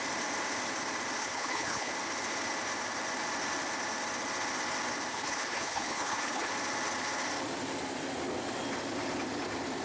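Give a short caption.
Vintage Triangel railcar heard from inside its cab, running along the track.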